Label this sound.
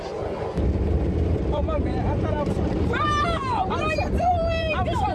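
car wash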